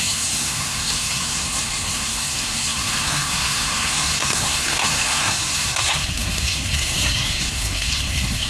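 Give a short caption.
Pork belly sizzling on a hot griddle pan.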